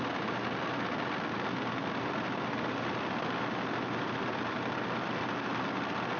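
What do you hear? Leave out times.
Distilled water at a steady rolling boil in a metal pan, with a few faint ticks, as a red-rusted steel revolver cylinder sits submerged and its rust is converted to black.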